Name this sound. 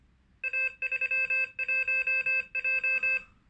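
Morse code tone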